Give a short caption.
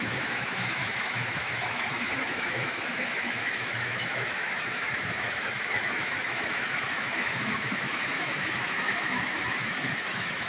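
Lionel O-gauge toy trains running on three-rail track.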